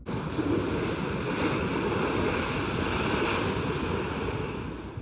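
Ocean surf breaking and washing against the foot of sandstone sea cliffs: a dense rushing that starts abruptly under half a second in, swells, then fades and cuts off shortly before the end.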